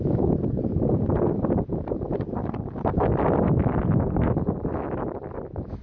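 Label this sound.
wind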